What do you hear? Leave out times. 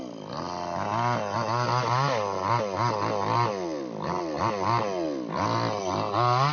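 Two-stroke chainsaw ripping lengthwise through a squared pink bayur timber, its engine pitch dipping and recovering again and again as the chain loads up in the wood.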